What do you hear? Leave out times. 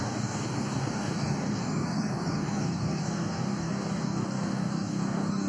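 Motorcycle engine running steadily while riding along a wet road, under a constant rush of road and wind noise.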